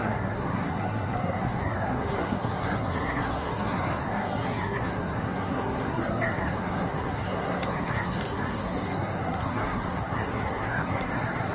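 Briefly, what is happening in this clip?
Outdoor park ambience: many short, high bird calls repeating throughout, a flock calling back and forth over a steady low rushing background.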